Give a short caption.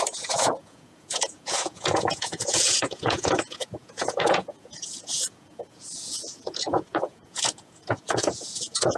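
Paper and craft tools being handled on a work table: irregular scraping and rustling with small knocks.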